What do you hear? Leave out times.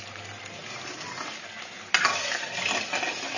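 A steel ladle stirring and scraping thick tomato-onion masala as it fries in oil in a steel kadhai, with a low sizzle.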